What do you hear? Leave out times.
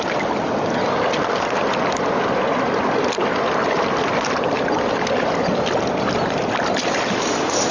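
Rushing river water below a dam, a steady wash of noise, with a few small splashes and knocks close by.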